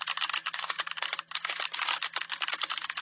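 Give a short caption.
Rapid, continuous computer-keyboard typing: a dense stream of key clicks.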